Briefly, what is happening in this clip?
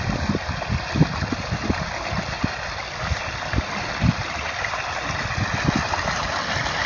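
Water gushing out of a plastic inflow pipe into a pond and splashing on the surface.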